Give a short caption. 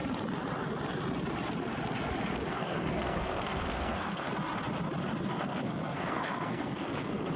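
Bell Boeing CV-22B Osprey tiltrotor flying low in helicopter mode, nacelles tilted up.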